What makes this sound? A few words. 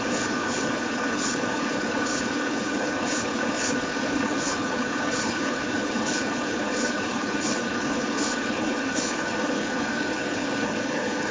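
machine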